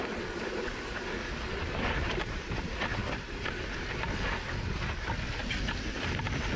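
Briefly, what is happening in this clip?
Wind rumbling over the camera microphone of a mountain bike riding down a dirt trail, steady and loud, with the bike clattering over rough ground throughout.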